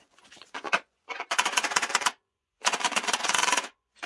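Hammer blows on the sheet-steel running board: a few single knocks, then two fast runs of rapid strikes, each about a second long.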